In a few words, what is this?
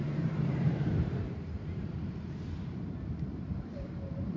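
bus engine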